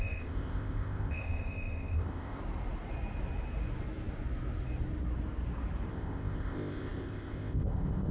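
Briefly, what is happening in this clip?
Steady city street traffic, a low rumble of passing vehicles.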